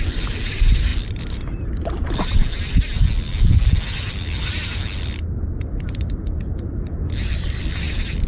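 Spinning reel being cranked to retrieve line: its gears whir in several stretches with short pauses between, and a run of rapid clicks comes near the middle.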